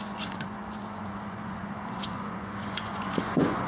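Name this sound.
carburettor handling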